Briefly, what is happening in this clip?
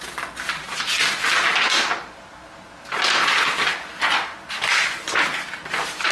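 Handling noises from a laser-cut balsa sheet being moved about and taken off a building board covered in plastic film: irregular rustling and scraping in several bursts, some sharp.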